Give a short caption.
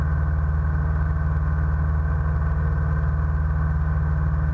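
Single-engine light airplane's piston engine and propeller droning steadily, heard from inside the cockpit.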